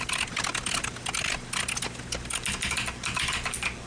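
Typing on a computer keyboard: quick, irregular key clicks in bursts, with a short pause about two seconds in.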